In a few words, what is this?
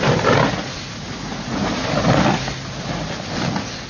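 knock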